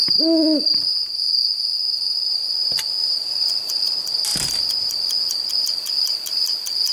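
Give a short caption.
Night-time ambience.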